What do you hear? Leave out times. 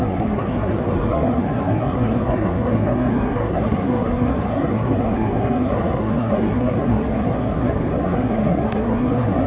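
Steady low rumble of a large container ship's engines and machinery as the ship passes close by, even and unbroken.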